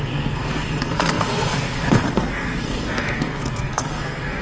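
Latches of a hard plastic tool carrying case being flipped open, then the case being laid down and handled, giving a handful of sharp plastic clicks and knocks.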